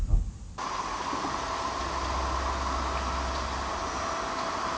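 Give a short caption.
Electric motor of a Mercedes-AMG GT 43 4-Door Coupé's rear spoiler running.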